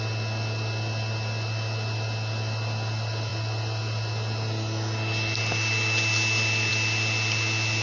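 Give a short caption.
CNC router running a carving job, its 110 V DC spindle motor spinning with a steady hum and whine.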